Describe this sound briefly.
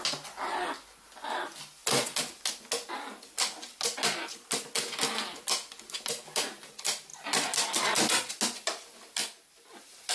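Carrion crow moving about on a plywood board: many quick taps and scrapes of its claws and beak on the wood, with crinkling from the white strip it holds in its beak.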